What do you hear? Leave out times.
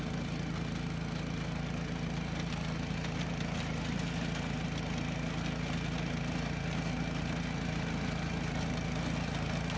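Small petrol engine of a walk-behind vertical core aerator running steadily while the machine punches cores in the turf.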